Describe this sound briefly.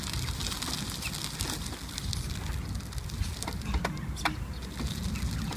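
Outdoor ambience on a gravel path: a steady low rumble of wind on the microphone, with scattered clicks of gravel crunching under the power wheelchair's tyres and underfoot.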